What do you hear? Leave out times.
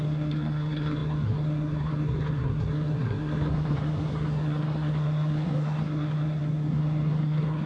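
Jeep Cherokee engines revving up and held at high revs under heavy load while towing a stuck pickup out of soft sand on recovery straps.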